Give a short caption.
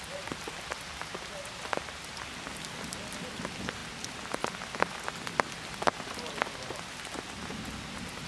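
Heavy rain falling steadily on stone and foliage, with scattered individual drops striking close by in sharp taps.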